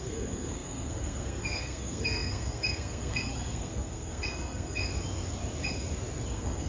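Steady high-pitched drone of insects in garden vegetation, with a run of about seven short chirps, roughly two a second, from about one and a half seconds in until about five and a half seconds in.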